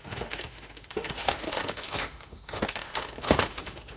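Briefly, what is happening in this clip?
Stiff clear plastic blister packaging being bent and pried open by hand, crackling and creaking with many irregular sharp clicks.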